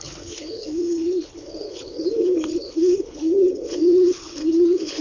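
Domestic pigeon cooing in a run of short, low notes, about two a second, faint at first and louder from about two seconds in.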